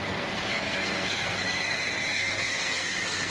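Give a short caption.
Twin-engine jet airliner at take-off thrust, climbing out overhead.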